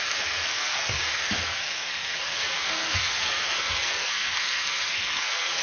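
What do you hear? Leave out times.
Mixed stir-fry vegetables sizzling steadily in oil in a non-stick frying pan, while a spatula stirs them with a few short scrapes and knocks against the pan.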